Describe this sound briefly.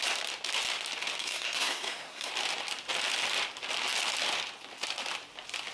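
Clear plastic plant sleeve crinkling and rustling in repeated surges as it is worked off a potted plant, with loose packing peanuts rattling and pattering down inside it.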